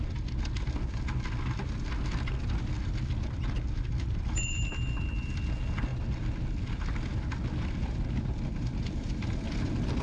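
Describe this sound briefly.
Wind buffeting the microphone of a moving camera.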